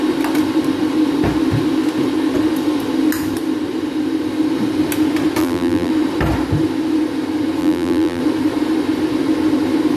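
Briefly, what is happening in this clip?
Gas stove burner being lit under a saucepan: several sharp clicks.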